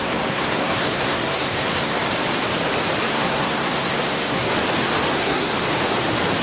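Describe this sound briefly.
Small waterfall cascading over rocks into a pool: a steady, even rush of falling water, close and loud.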